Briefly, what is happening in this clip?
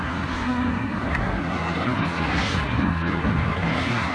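Outdoor ambience: a steady low mechanical hum.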